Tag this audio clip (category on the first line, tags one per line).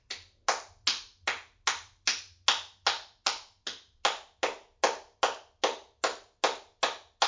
Sound effects > Human sounds and actions
Applaud
Applauding
Applause
AV2
clap
clapping
FR-AV2
individual
indoor
NT5
person
Rode
solo
Solo-crowd
Tascam
XY